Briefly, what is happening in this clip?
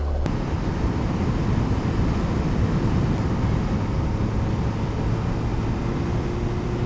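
2015 Suzuki GSX-S750 inline-four motorcycle riding along at road speed, a steady engine note under heavy wind rush on the handlebar-mounted camera's microphone.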